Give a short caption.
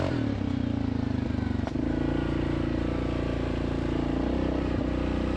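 Yamaha Grizzly 700 ATV's single-cylinder engine running under throttle, its pitch rising and falling several times as the throttle opens and closes.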